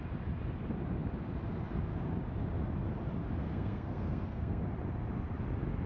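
Twin-engine jet airliner rolling out on the runway just after landing, its engines giving a loud, steady rumble.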